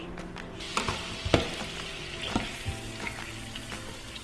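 Fresh tortellini sizzling as they deep-fry in hot vegetable oil, with a few sharp clicks as the wire spider strainer knocks against the saucepan, the loudest about one and a half seconds in.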